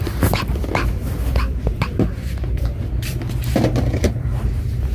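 Light clicks and knocks of goods and packaging being handled, scattered and irregular, the sharpest about two seconds in, over a low steady hum.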